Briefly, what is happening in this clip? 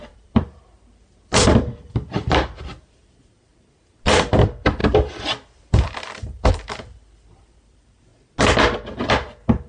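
A small roll of black tape flipped again and again onto a Rubik's cube on a wooden tabletop.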